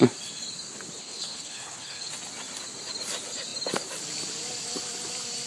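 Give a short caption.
Steady high-pitched chorus of late-summer insects such as crickets.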